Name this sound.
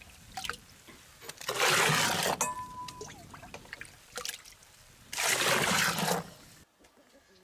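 pouring water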